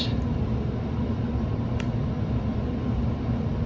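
Steady low rumbling background noise with a faint steady hum, and a single sharp click about halfway through.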